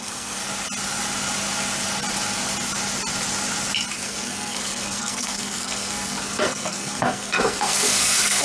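Onions and green chilies sizzling in oil in a nonstick wok, a steady frying hiss. A few sharp knocks of a spatula against the pan come in the second half, and the sizzling gets louder near the end.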